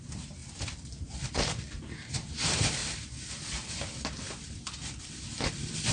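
Thin flatbread sheets rustling and crackling as they are lifted, turned and laid on the stack, with a few sharp taps, the clearest about a second in and again near the end.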